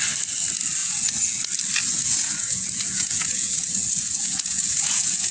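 Marinated chicken pieces sizzling on a wire grill over an open wood fire, with the fire crackling and two sharper pops, about one and a half seconds in and about four and a half seconds in.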